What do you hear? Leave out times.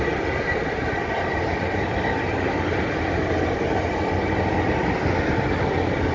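Great Western Railway Intercity Express Train (Class 800-series bi-mode) passing close by on diesel power: a steady whine from its underfloor engines over the rumble of the wheels on the rails.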